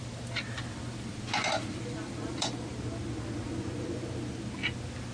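A few faint clicks and ticks from a degree wheel being turned by hand on a chainsaw crankshaft against a piston stop: a single click, then a quick cluster of three about one and a half seconds in, another a second later. A low steady hum sits under them.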